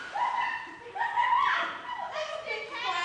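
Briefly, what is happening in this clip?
Children's high-pitched squeals and shouts, several short calls rising and falling in pitch, with no clear words.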